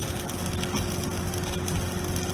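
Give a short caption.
Stick (SMAW) arc welding a steel pipe joint: a continuous frying crackle of the arc. Underneath it, the steady drone of an engine-driven welder's Perkins turbocharged engine running under load.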